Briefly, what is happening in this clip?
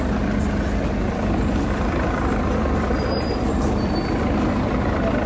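A heavy vehicle's engine running steadily with a constant low hum.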